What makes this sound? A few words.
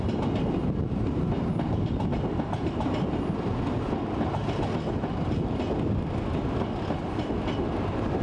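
train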